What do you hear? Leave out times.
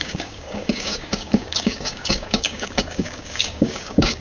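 Eating sounds: irregular soft clicks and smacks of chewing and of food being mixed and picked up from plates.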